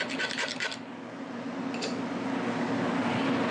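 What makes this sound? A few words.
scraping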